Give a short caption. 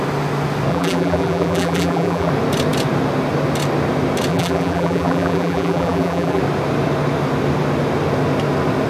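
Steady cabin noise of a small jet in flight.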